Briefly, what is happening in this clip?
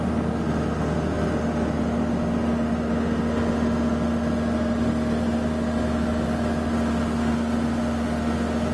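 Mobile boat hoist (travel lift) running steadily under load, its engine and hydraulic drive giving an even drone with a few held tones.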